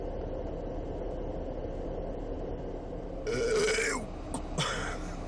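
Steady low hum of a car idling, heard from inside the cabin. About three and a half seconds in, a man burps loudly for about half a second after a big meal, and a short sharp noise follows a second later.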